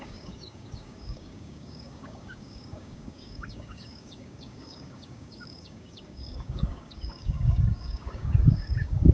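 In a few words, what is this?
francolin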